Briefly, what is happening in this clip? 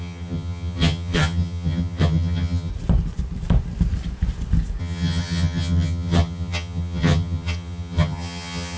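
A small screwdriver driving screws into a netbook's plastic bottom cover.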